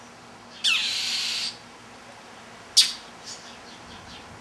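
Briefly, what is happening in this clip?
Northern mockingbird scolding a stalking cat.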